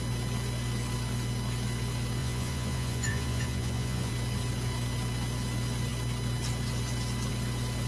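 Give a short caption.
Steady low electrical hum with faint high, steady tones above it, unchanging throughout.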